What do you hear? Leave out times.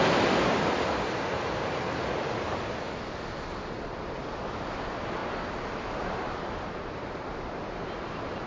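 Small surf breaking and washing onto a sandy beach.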